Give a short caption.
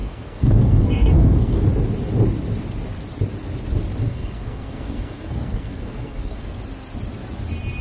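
Heavy rain pouring onto a flooded street, a steady hiss.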